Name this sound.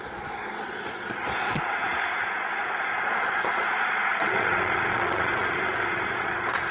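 lathe sanding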